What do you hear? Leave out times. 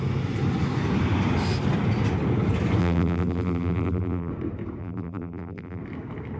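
Railroad grade-crossing warning bells ringing in a steady, rapid pulsing beat.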